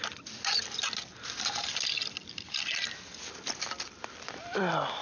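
Hand digging tool scraping and raking through soil full of old glass, with many sharp clinks and scrapes of glass and metal. A brief voiced sound about four and a half seconds in.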